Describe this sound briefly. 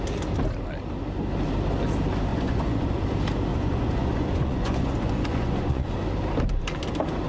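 A steady rush of car cabin noise: a Lamborghini Urus running, with its air conditioning blowing hard and a low hum underneath.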